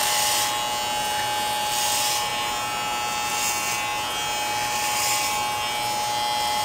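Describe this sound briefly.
Electric hair clippers buzzing steadily as they shave a man's head, with a few brief hissy swells as they pass through the hair.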